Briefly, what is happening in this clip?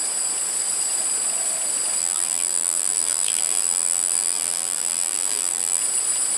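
Steady high-pitched chorus of insects trilling in swamp vegetation.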